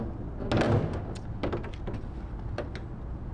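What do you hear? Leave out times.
Compartment door on a miniature fire engine's metal body being unlatched and opened: several sharp clicks and knocks.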